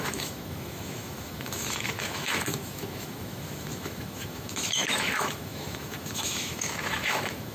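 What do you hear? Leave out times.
Thick 300 g paper pages of a metal spiral-bound comic book being turned one after another by hand.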